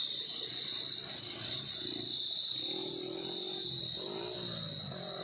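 Heavily loaded light truck's diesel engine labouring up a steep grade, its note rising and falling as it pulls.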